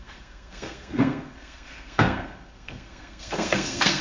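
Paper sheets and a round white plastic container being handled on a table. Two sharp knocks come about one and two seconds in, then papers rustle near the end.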